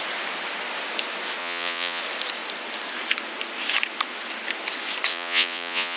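Scattered light clicks and taps from hand work over a steady background hiss.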